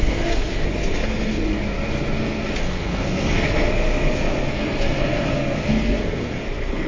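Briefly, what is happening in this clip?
Mercedes-Benz Citaro facelift city bus standing at a stop with its diesel engine idling steadily.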